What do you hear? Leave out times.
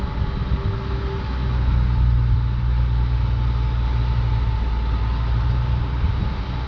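Kenworth T880 semi-truck's diesel engine running steadily as the tractor pulls a loaded lowboy trailer slowly across a dirt yard.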